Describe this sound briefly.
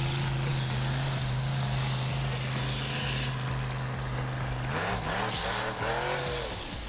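Tough-truck engine running loud at steady revs.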